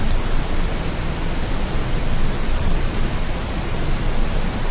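A few faint computer mouse clicks over quiet room tone: a quick pair near the start, another pair about three seconds in, and one more a little later.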